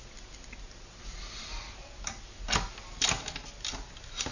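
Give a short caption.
A small hand screwdriver driving a screw into the plastic housing of a car's climate control unit.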